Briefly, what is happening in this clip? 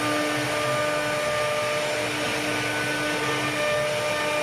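CNC router cutting wood: the spindle motor runs with a steady hiss under several whining tones that come and go and shift in pitch as the cutter's load changes.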